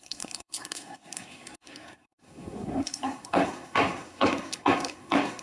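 A run of five or six evenly spaced knocks, about two a second, each fading quickly, after a couple of faint clicks.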